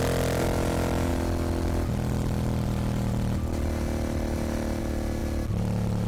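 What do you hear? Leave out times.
Royal Enfield Continental GT 650's parallel-twin engine running through an aftermarket Nuke exhaust under way. It pulls through the gears.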